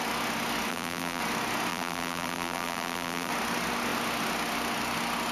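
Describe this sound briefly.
A fire-service engine running steadily at constant speed: a continuous drone with a steady hum.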